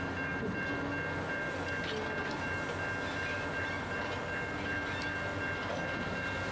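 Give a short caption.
Rail maintenance work train with an excavator grapple on its gondola cars, running with a steady high whine. There are occasional clunks.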